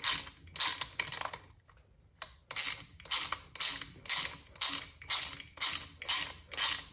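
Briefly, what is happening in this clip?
Hand ratchet worked back and forth to undo a fastener on a small engine.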